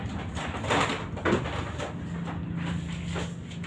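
Paper rustling and crinkling, with a few soft scrapes and taps, as a paper cover is pulled off a chart on a wall. A faint steady hum comes in during the second half.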